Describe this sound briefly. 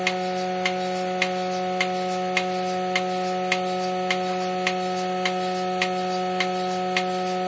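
Bucket milking machine running on a cow.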